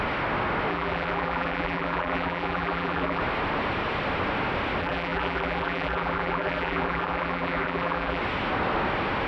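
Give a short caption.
Ritewing Mini Drak flying wing's electric motor and pusher propeller running steadily in flight. Heard through the onboard camera, buried in heavy wind rush on the microphone, with a faint steady hum.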